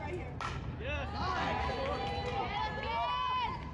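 A softball bat striking the ball with one sharp crack about half a second in, followed by spectators' high-pitched shouting and cheering.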